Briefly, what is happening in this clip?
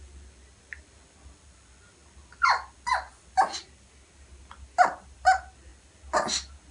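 Young Yorkshire terrier barking at her reflection in a mirror.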